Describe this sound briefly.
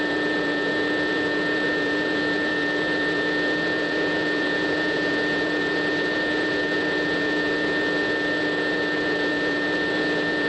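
A model aircraft's electric motor and propeller running steadily at constant speed, heard from a camera riding on the aircraft: a continuous whine with a low hum, over rushing air.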